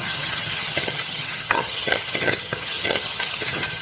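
Oil sizzling in a wok as ginger, garlic and gram flour fry. A steel ladle stirs and scrapes against the pan, with a scatter of sharp clicks where it knocks the metal.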